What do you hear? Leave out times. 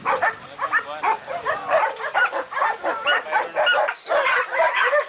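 Several dogs in kennels barking and yipping rapidly, many barks overlapping in a constant din.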